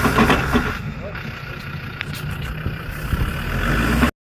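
Land Rover Defender 110 Td5's five-cylinder turbodiesel running under load, with a low rumble that grows towards the end, as the vehicle, hung up on a tree stump, tries to drive off it. The sound cuts off suddenly near the end.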